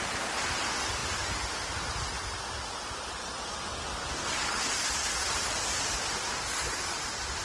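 Sea waves washing up over a sandy beach and around rocks: a steady surf hiss that swells as a wave breaks about four and a half seconds in, then settles again.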